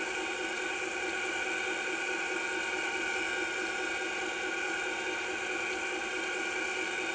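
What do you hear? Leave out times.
Battery-powered toy train's small motor and gearbox whirring steadily as it runs.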